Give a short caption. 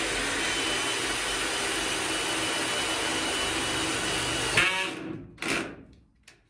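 Cordless drill running steadily under load as the bit works through a timber batten into the boat's steel hull framing.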